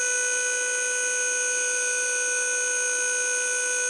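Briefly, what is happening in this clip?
Electric hydraulic pump of a dump-bed hoist running under load, a steady high whine with several pitches together, as it pushes the scissor-arm cylinder out to raise the steel dump bed.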